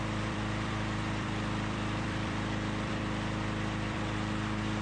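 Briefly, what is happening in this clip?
Briggs & Stratton Quantum auto-choke single-cylinder push-mower engine running at a steady, even speed.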